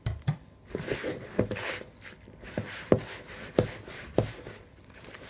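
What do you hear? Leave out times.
A hand kneading soft, wet yeasted dough in a plastic bowl: sticky squelching and pressing.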